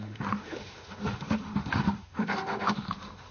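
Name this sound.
water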